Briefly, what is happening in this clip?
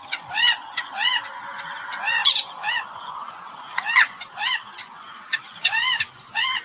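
Common moorhen calls played as a hunters' lure recording: many short, arched notes that rise and fall in pitch, repeated in irregular runs of several, with a few sharper, louder notes among them.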